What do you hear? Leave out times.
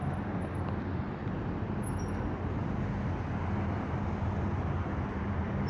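Steady street traffic noise: cars passing on a city road with a continuous low rumble.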